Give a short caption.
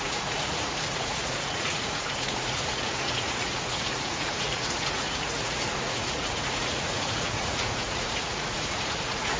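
Heavy thunderstorm rain falling steadily, with individual drops ticking on surfaces near the microphone.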